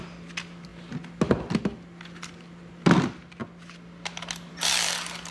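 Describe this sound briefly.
Scattered clicks and knocks of hand tools on metal.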